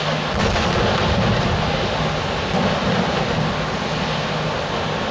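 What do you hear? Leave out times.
Distant aerial fireworks shells bursting.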